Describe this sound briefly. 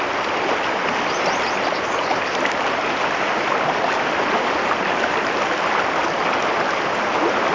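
Steady rushing of a flowing river.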